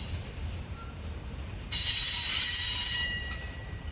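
Freight train cars rolling past with a steady low rumble, their wheels giving a high-pitched, ringing squeal. The squeal fades just after the start and comes back loudly about two seconds in for about a second and a half before trailing off.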